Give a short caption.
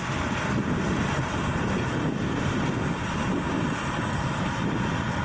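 Claas Lexion 770 Terra Trac combine harvesting corn with its 8-row corn picker header: engine and threshing machinery running as one loud, steady noise.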